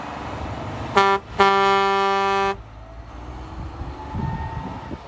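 Grain truck's air horn sounding twice, a short toot and then a held blast of about a second. Underneath is the rumble of the truck driving past.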